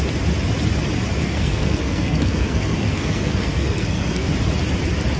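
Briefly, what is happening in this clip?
Steady rush of flowing water, an even wash of noise with a deep low rumble.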